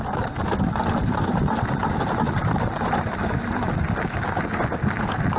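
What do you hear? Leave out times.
Hooves of a pair of Friesian carriage horses clopping at a walk on a leaf-strewn paved lane, mixed with the carriage wheels rolling and rustling over dry leaves in a dense run of irregular clicks.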